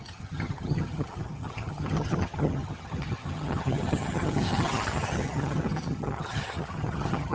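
Wind buffeting the microphone of a camera on a moving bicycle, an uneven gusty low noise, with a car passing by about halfway through.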